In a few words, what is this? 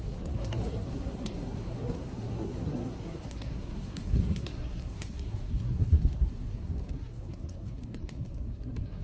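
rain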